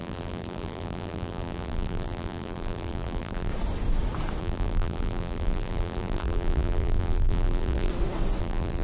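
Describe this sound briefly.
Night-time crickets chirping.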